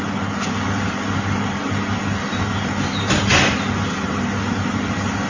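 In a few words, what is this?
spatula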